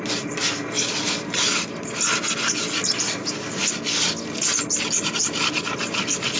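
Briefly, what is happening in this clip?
Fingers pressing, scraping and crumbling a damp, gritty mix in a tub.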